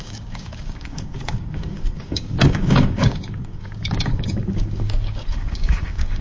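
Metal clinks, knocks and scrapes as the aluminium cylinder block of a Rotax 850 two-stroke twin is worked loose by hand and lifted off the crankcase over the pistons. The loudest knocks come about two and a half seconds in and near the end.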